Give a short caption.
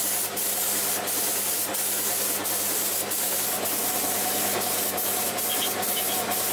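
A sanding block rubbed over a primed motorcycle side cover.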